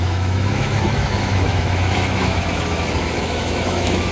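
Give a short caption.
Land Rover Discovery 3 (LR3) crawling slowly past over a wet, rocky dirt track.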